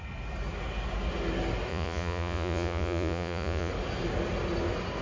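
Metro Rail light-rail train passing through a street level crossing: a steady rumble of wheels on the rails, with a faint low whine that comes and goes.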